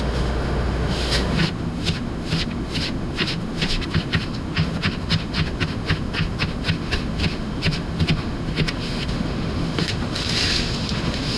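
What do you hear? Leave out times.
A kitchen knife chopping leafy greens on a plastic cutting board.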